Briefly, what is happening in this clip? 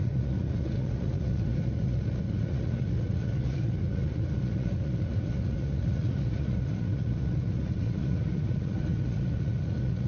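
Jet airliner's turbofan engines at takeoff thrust, heard inside the cabin through the takeoff roll and liftoff.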